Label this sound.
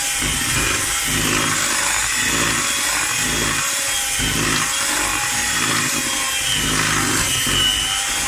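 hand mixer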